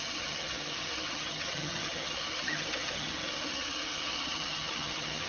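AnkerMake M5C 3D printer running a fast print: a steady hiss of its fans with a faint hum underneath, quiet for a printer at that speed.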